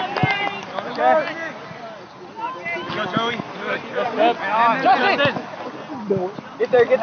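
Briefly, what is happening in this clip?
Indistinct shouts and calls of players across an outdoor soccer field, with a few sharp single knocks in between.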